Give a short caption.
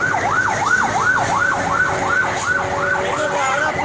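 Fire truck siren sounding a fast yelp.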